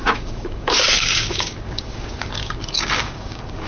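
Someone biting and chewing something crunchy: a loud crunch about a second in, followed by a few smaller crunches and clicks near the three-second mark.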